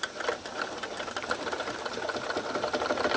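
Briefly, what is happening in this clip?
Wilesco D222 toy steam engine starting up on live steam as its valve is cracked open: a rhythmic clicking beat that speeds up and gets louder, over a rising hiss of steam.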